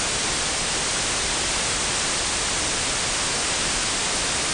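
Steady hiss spread evenly from low to high pitches, unchanging throughout, with nothing else on top: the recording's background noise between narrated lines.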